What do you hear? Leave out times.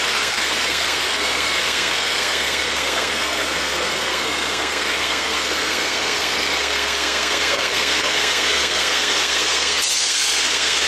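Steady low hiss of background noise.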